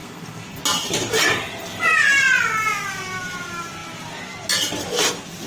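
Metal spoon scraping and knocking against a metal cooking pot as cooked biryani rice is stirred. A cat meows twice over it: a long call falling in pitch about one and a half seconds in, and another near the end.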